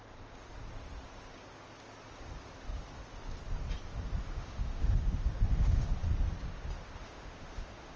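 Low rumbling noise on the microphone, swelling to its loudest a little past halfway and then easing off, with light rustling.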